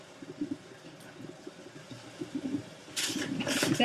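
Kitchen tap water running onto vegetables in a collapsible silicone colander in a sink as they are rinsed, with light clatter of the vegetables being handled. About three seconds in, the water splashes much louder for around a second.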